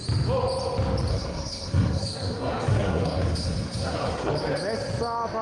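Basketball game sounds on a hardwood court in a large hall: a ball bouncing, short high-pitched sneaker squeaks, and players calling out, most of all near the end.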